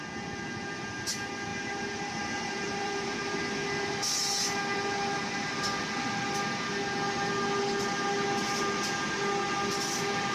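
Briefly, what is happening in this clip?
Several coupled electric locomotives passing close by, with a steady electric whine over the rumble and clatter of wheels on the rails and occasional sharp clicks.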